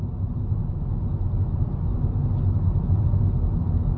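Steady low rumble of a car being driven, engine and road noise picked up by a dashcam inside the cabin.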